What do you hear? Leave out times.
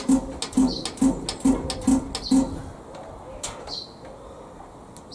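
A hand lever on an Aveling Barford DY road roller's engine being pumped.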